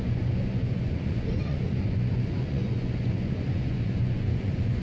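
Steady cabin noise inside a Boeing 787 Dreamliner on its landing approach: the engines and rushing airflow make a dense, even, low rumble.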